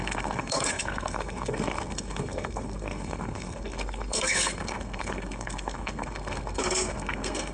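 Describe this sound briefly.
A pot of curry simmering with a steady bubbling hiss.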